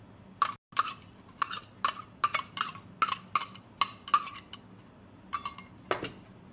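A metal spoon scraping ginger-garlic paste out of a small steel bowl, with a string of short ringing clinks about two a second. A heavier knock comes near the end.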